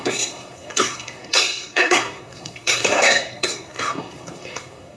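Metal ladle stirring thick vegetable sambar in a pressure-cooker pot, scraping and knocking against the metal sides and bottom in irregular strokes. The strokes thin out and get quieter near the end.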